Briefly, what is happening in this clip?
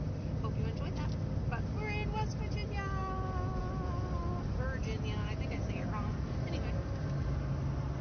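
Steady road and engine noise inside the cabin of a moving car.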